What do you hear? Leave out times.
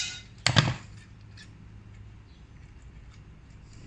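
Cordless drill/driver spinning out the clutch pressure-plate bolts of a motorcycle engine.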